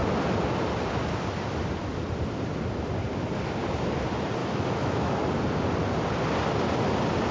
Porto, west corner of the city, at the beach - angler in the wind
a short walk on the windy beach. muscular waves slash at the sand. many terns sitting around, crying out occasionally. two anglers shouting to each other. wind shredding the words, they finally let it slide as the wind is too strong to communicate.